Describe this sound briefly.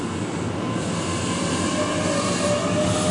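Keihan 7000 series electric train pulling out of the platform: a whine that rises in pitch as it picks up speed, over a rumble of wheels on rail that grows louder as the cars pass close by, settling into a steady hum in the later part.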